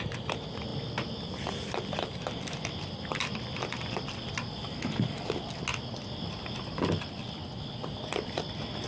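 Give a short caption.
A raccoon chewing dry cat food from a bowl: irregular crisp crunching clicks.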